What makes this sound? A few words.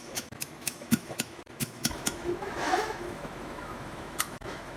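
collet installer tool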